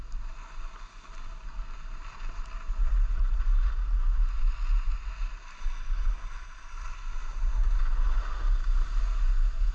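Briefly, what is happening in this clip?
Skis sliding and scraping over groomed packed snow at speed, a steady hiss that swells and eases with the turns, with wind buffeting the microphone as a low rumble.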